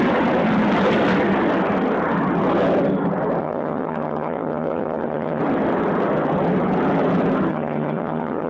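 Fighter jet engines flying overhead: a loud, steady rush of jet noise whose high hiss drops away about three seconds in.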